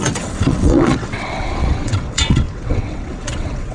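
Several knocks and clatters of a caught crappie being handled and laid out for measuring in a small fishing boat, the sharpest about two and a half seconds in, with a brief thin whine in the middle. Wind and water run underneath.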